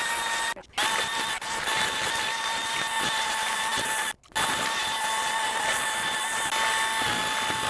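Cordless drill running a mud-mixer paddle through wet sand-and-Portland-cement mix in a plastic bucket: a steady motor whine over the churning of the mix. It stops briefly twice, about half a second in and again about four seconds in.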